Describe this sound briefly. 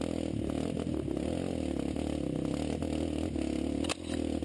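Kawasaki KLX150's single-cylinder four-stroke engine running under load as the dirt bike rides a rough trail.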